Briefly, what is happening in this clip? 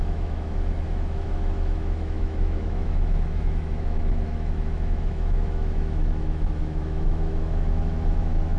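Steady drone of a light aircraft's single piston engine and propeller in cruise flight, heard inside the cabin: a deep, even hum.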